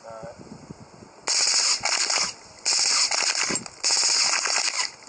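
Full-auto bursts from a suppressed Uzi with a Liberty Torch suppressor. There are four rapid strings of shots, each about a second long, the first coming about one and a half seconds in. A faint voice comes just before them.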